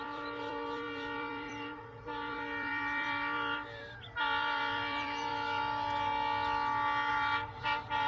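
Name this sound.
train horn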